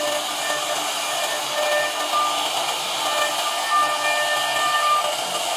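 CNC router spindle carving wood: a steady cutting hiss with a whine of several pitched tones that come and go.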